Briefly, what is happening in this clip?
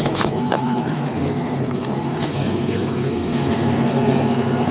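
Low steady hum of the cashew humidification machinery under a continuous high-pitched, finely pulsing trill.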